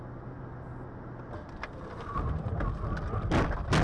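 A car driving, heard from its dashcam: steady engine and road noise. Two loud sharp knocks come about three and a half and four seconds in.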